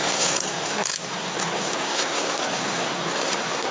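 Small fire crackling inside a stainless steel wood-gasifier camp stove just lit with zip fire starter, with scattered light ticks and a brief louder noise about a second in.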